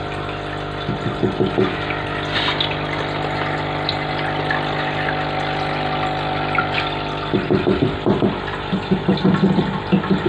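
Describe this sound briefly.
Aquarium filter pump running with a steady hum and trickling water.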